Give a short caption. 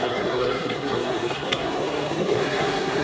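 Steady roar of a gas burner under an omelette pan at a street stall, mixed with street noise.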